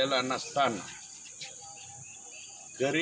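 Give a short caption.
A man speaking in short phrases.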